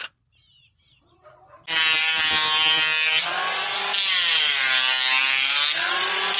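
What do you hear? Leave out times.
Electric hand planer cutting along a wooden plank, its motor pitch sagging as the blade bites and recovering as it eases off, in two passes with a brief knock between them.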